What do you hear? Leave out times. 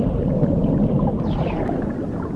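Scuba diver exhaling through a regulator underwater: a continuous rush of bubbles streaming from the exhaust, full of small crackles and pops.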